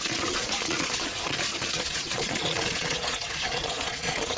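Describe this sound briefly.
A thin stream of water splashing into a plastic tub of long cucumbers while hands rub and jostle them in the water, with small knocks and splashes.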